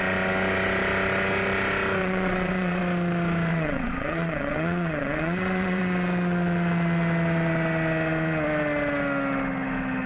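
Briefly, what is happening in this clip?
2011 Suzuki GSX-R750's inline-four with a full Yoshimura exhaust running hard on track, heard from onboard as a loud, steady high note.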